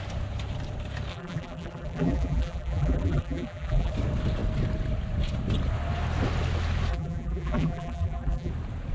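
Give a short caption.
A fishing boat's engine running steadily, its pitch stepping up and down slightly now and then, with wind buffeting the microphone.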